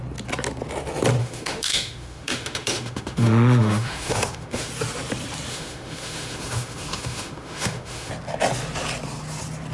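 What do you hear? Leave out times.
Cardboard box being opened with a snap-off utility knife: the blade scraping and slitting packing tape, tape tearing, and cardboard flaps rustling as they are pulled open. Irregular scrapes with sharp clicks.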